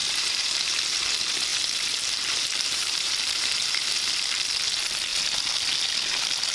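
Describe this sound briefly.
Fish heads frying in hot oil in a wide metal wok: a steady, even sizzle.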